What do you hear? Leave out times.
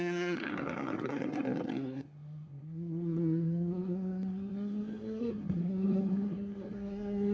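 Rally cars at full stage pace: engines revving hard, the note climbing through each gear and dropping back at the shifts and under braking.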